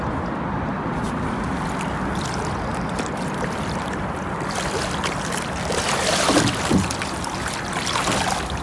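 Steady rush of river current, with several splashes from about five seconds in as a rainbow trout thrashes and is scooped into a landing net.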